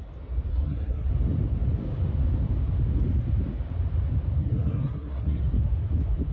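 Jet airliner's engines on the runway, heard as a loud, steady low rumble that swells about half a second in.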